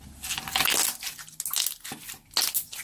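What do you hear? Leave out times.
Hands working clear slime, giving an uneven run of sticky crackles and pops.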